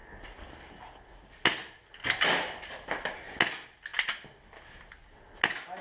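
Airsoft guns firing single shots: about eight sharp cracks in irregular succession, some in quick pairs.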